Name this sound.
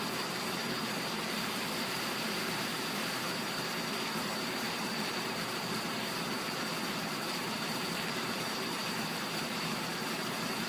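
bicycle engine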